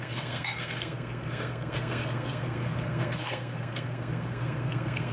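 Metal forks clinking and scraping against ceramic bowls in short, irregular clicks as two people eat instant ramen, with noodles being slurped. A steady low hum runs underneath.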